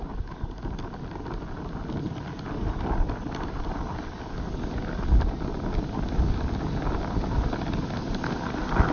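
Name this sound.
torch flame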